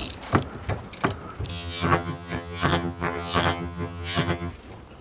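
Ratchet wrench clicking in irregular strokes while tightening a sway-bar bracket bolt into the car's threaded subframe.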